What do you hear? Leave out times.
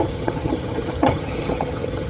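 Plastic vent caps being twisted off flooded lead-acid batteries by hand.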